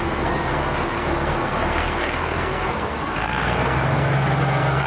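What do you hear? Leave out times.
Heavy diesel farm machinery running steadily.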